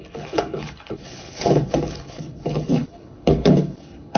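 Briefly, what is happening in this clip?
Clear plastic storage containers and other kitchen items being handled and set down on a wooden countertop: irregular knocks, clatters and rubbing.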